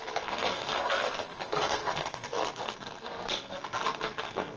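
Latex modeling balloons rubbing under the fingers as a small balloon piece is wrapped and tied, with a single sharp snap about three seconds in.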